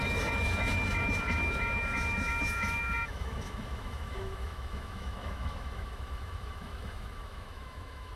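TasRail container freight wagons rumbling over the level crossing and fading as the train moves away. The crossing's warning bell rings with it, then stops suddenly about three seconds in.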